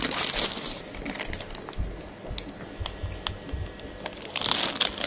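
Plastic fish-transport bags crinkling and rustling as they are handled, with scattered clicks and a few soft low bumps. The crinkling is thickest at the start and again near the end.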